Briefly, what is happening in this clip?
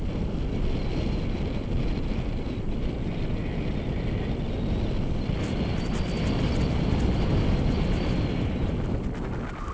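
Wind rushing over the camera microphone of a tandem paraglider in flight: a continuous low rumbling buffet that rises and falls in strength.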